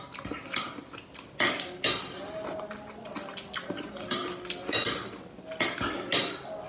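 Metal spoon clinking and scraping against a ceramic plate while scooping rice and soup, with several sharper clinks and chewing in between.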